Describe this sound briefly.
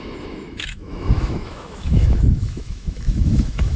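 Rustling and handling noise in dry grass.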